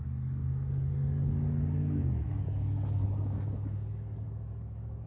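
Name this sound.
crossing bell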